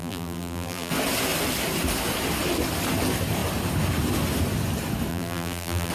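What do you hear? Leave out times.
Swimmers kicking and splashing through pool water.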